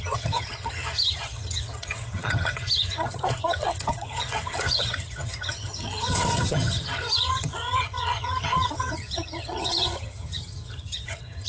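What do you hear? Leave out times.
Chickens clucking.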